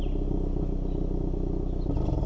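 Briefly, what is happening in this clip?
2019 Hyundai Veloster N's turbocharged 2.0-litre four-cylinder idling through its factory exhaust.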